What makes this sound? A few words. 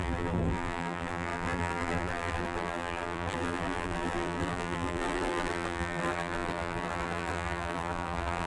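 traffic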